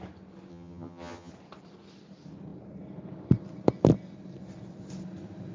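Three sharp clinks close together, about three seconds in, from a steel kitchen container being handled, over a steady low hum.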